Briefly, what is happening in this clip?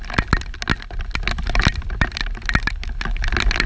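Rain falling, a dense and irregular patter of sharp drop clicks.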